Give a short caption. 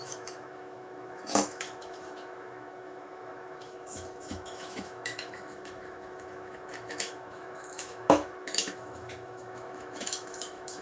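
Plastic parts of a bathroom exhaust fan clicking and tapping as it is taken apart by hand, with a screwdriver working inside the plastic housing: sharp, irregular clicks and knocks.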